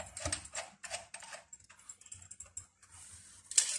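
Light metallic clicks and taps from the belt-tension adjusting nut and bracket on an industrial sewing machine's motor mount being turned by hand. The clicks come several in quick succession at first, then thin out, with one louder clack near the end.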